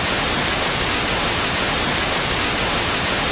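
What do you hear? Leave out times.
Analog TV static.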